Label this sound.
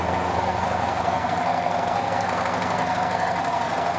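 motorcycle engine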